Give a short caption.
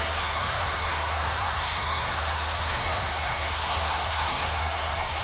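FEEKAA ionic hair dryer running, blowing air with a steady rushing noise and a motor whine.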